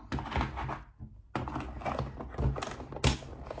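Small clear plastic storage box being handled, with coins and paper shifting inside in a run of quick clicks and rattles. The lid shuts with a sharp plastic click about three seconds in.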